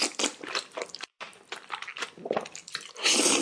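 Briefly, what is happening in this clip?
Close-miked eating: jajangmyeon noodles slurped in four or five long slurps, between dense chewing and crunching of spicy kimchi.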